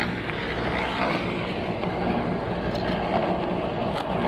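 Diesel engine of a knuckle-boom crane truck running steadily at idle, a low even rumble. A few light clicks come about three to four seconds in.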